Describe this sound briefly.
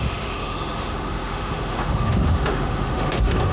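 Ford 6.4 Power Stroke V8 turbodiesel idling steadily.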